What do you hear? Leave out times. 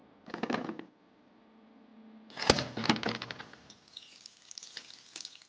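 A brief rustle.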